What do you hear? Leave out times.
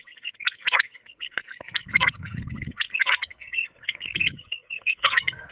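Common quail (batair) calls, a dense run of rapid, overlapping high chirping notes without pause, recorded as a lure call for netting quail.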